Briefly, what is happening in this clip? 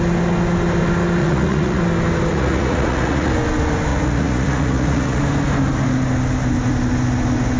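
Electric brushless motor (2212 1400KV) spinning an 8x6 APC propeller, a steady pitched drone heard from the onboard camera under a rush of wind noise.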